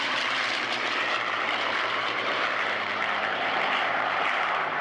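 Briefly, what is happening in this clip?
Packard Merlin V12 engines of P-51 Mustang fighters running as the aircraft fly past.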